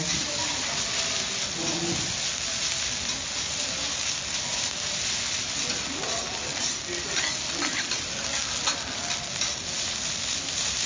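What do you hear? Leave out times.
Garlic rice with egg sizzling on a steel teppanyaki griddle as two metal spatulas chop, scrape and toss it, the blades clicking and scraping against the steel many times over a steady hiss.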